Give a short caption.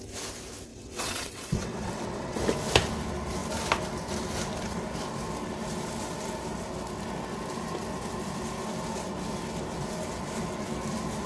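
Gloved hands tossing rice paper salad in a disposable aluminium foil tray: plastic gloves and foil crinkling and rustling in irregular handfuls.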